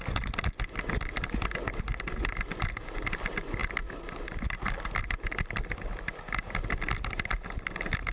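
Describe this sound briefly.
Loud rushing noise of a sled being towed fast over snow and ice, with wind buffeting the camera microphone and bumps and rattles from the rough surface.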